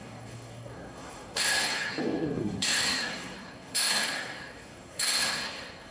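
Four hammer strikes, a second or so apart, each with a bright metallic ring that dies away before the next.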